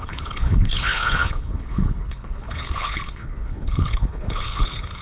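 Fishing reel under load from a hooked fish, giving a series of short ratcheting buzzes, the loudest about half a second in.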